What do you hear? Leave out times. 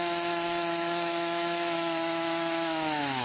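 Two-stroke gasoline chainsaw running at high revs while sawing through a large log.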